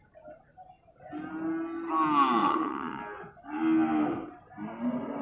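Water buffalo lowing: three long calls one after another starting a little under one and a half seconds in, the first the loudest, its pitch falling.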